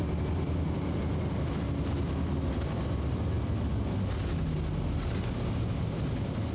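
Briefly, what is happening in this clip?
City bus heard from inside the passenger cabin while driving: a steady engine and drivetrain hum with road noise.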